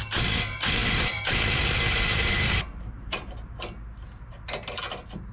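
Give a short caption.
Aerosol can of penetrating oil sprayed in four short hissing bursts.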